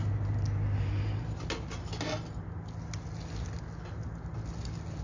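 Small titanium wood-burning stove's fire crackling, with a few sharp snaps about one and a half seconds in and again near the end. A steady low hum runs under it and fades out about a second in.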